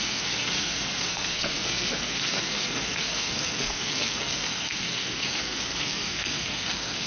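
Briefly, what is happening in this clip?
Pork belly, pork neck and marinated pork and duck frying on a large flat griddle: a steady sizzle that eases slightly, with a few sharp clicks.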